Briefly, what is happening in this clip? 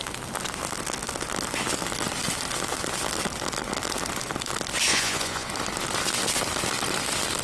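Small campfire of dry twigs catching: a dense crackle that grows louder as the flames spread, with a few sharp single pops.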